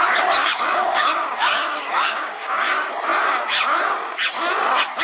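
An animal calling over and over, about two short calls a second.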